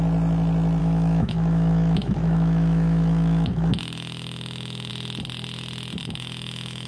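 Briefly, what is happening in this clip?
JBL portable Bluetooth speaker playing a bass-heavy track loud, its passive radiator pumping.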